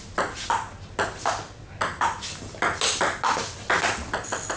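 Table tennis rally: the celluloid-type ball clicking off the rubber bats and bouncing on the table, a quick run of sharp ticks, several a second, that stops about four seconds in when the point ends.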